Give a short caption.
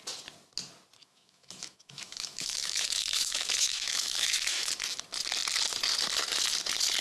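Shiny foil trading-card pack wrappers being crinkled and torn open by hand.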